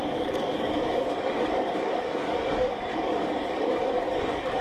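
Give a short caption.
7¼-inch gauge coal-fired miniature steam locomotive running along the track.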